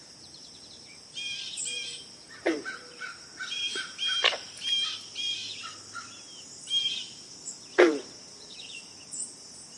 Frog Pond 1 - Harvest Moon Trail - Wolfville NS
A field-recording from the Harvest Moon Trail near Wolfville, Nova Scotia, Canada. This frog pond has loads of bullfrogs that sound like plucked, loose banjo strings. Every now and then one plops in the water and swims to a different point.
birds, frogs, field-recording, crickets, marsh, nature, cicada